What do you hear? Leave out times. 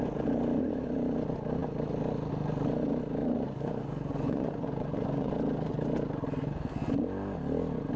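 Dirt bike engine running under load at steady low revs while climbing a steep rocky hill.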